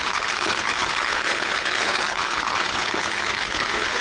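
Firecracker strings crackling steadily in a dense, unbroken rattle of small pops.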